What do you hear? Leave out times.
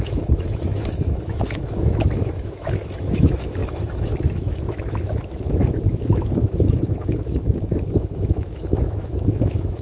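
Shallow canal water sloshing and lapping around a man's body as he works his arm into an underwater crab burrow in the mud bank, with scattered small clicks and scrapes. Wind rumbles on the microphone.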